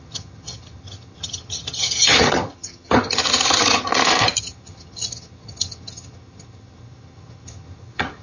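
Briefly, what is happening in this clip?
Metal and plastic parts of a Beyblade spinning top clicking, clinking and scraping against each other as they are handled and fitted together by hand. The clicks come on and off.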